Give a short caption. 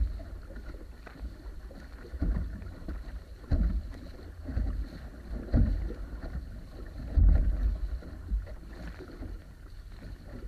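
Water rushing and splashing along the wooden hull of a wa'apa outrigger canoe under sail, over a steady low rumble.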